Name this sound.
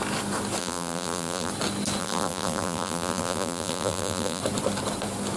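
pen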